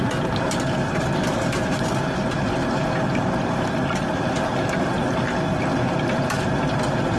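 Propane turkey fryer: hot peanut oil bubbling with a steady hiss and scattered sharp pops.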